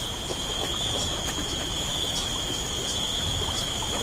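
Insects trilling in a steady, high, even tone, with faint regular clicks a little more often than once a second.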